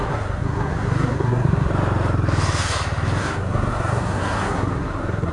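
KTM Duke 250's single-cylinder engine running at low revs with a steady, even pulse as the motorcycle creeps over black ice, with a brief hiss about two and a half seconds in.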